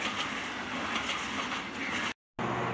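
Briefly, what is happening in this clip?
A Siemens Vectron electric locomotive in BLS Cargo livery rolls past hauling freight wagons, its wheels clattering over the rail joints. After a cut, a DB class 294 diesel shunting locomotive runs with a steady low engine drone.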